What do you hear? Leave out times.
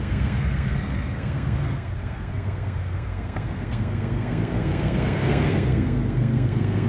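Road traffic on a busy city street, with car and motorbike engines running.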